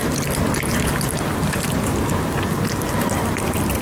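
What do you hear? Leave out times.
Two cats chewing raw fish sashimi, a faint run of wet, crunching clicks as they bite and chew.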